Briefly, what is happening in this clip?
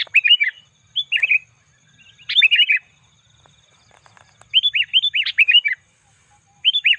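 Sooty-headed bulbul (kutilang) calling.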